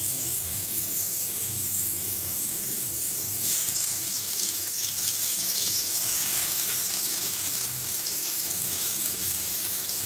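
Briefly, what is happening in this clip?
Steady hiss of oil heating in a black iron wok over a gas flame.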